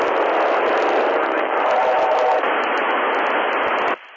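FM radio static hissing through a ham transceiver tuned to the SO-50 amateur satellite's downlink, with no readable voice in it. The hiss cuts off abruptly about four seconds in and comes back a moment later.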